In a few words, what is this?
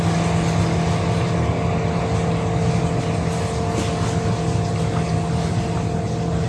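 engine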